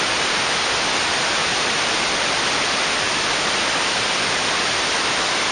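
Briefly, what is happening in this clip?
Steady, even hiss of recording noise, unchanging throughout, with no bird call or other distinct sound.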